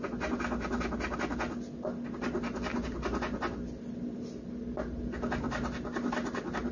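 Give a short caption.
The coating is being scratched off a scratch-off lottery ticket, in three short runs of quick scratching strokes. A few sharp ticks fall between the runs.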